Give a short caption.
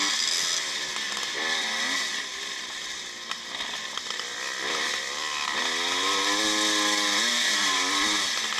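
1955 Maico two-stroke single-cylinder motocross engine under race load, heard on board.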